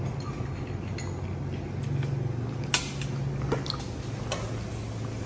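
A few light clicks and taps of tableware on a glass table: a spoon, a ceramic bowl and a glass plate. The sharpest is about three seconds in, with two softer ones after it, over a low steady hum.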